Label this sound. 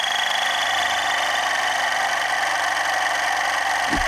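air compressor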